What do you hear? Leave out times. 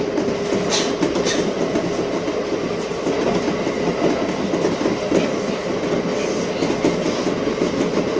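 Kintetsu electric train running at speed, heard from inside the front cab.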